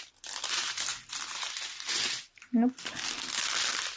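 Small clear plastic bags of diamond painting drills crinkling as they are picked up and shuffled through by hand, in stretches broken by short pauses.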